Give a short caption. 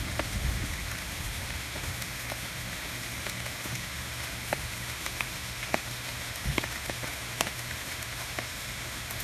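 Steady rain pattering.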